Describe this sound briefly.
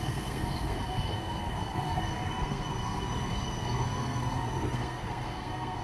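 Cincinnati Bell Connector streetcar, a CAF Urbos 3 low-floor tram, rolling slowly past close by on its rails.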